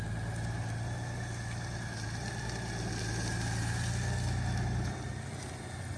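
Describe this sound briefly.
Honda Gold Wing's 1833 cc flat-six engine running at low speed on a little steady throttle during slow, tight turns, swelling and easing in level several times.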